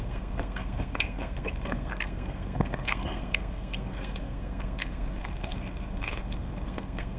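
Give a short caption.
Close-miked biting and chewing of crispy fried chicken coated in spicy sauce, with irregular crunches and crackles of the still-crunchy crust.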